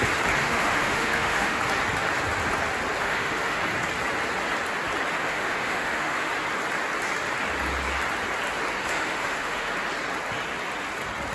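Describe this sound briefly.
Audience applauding.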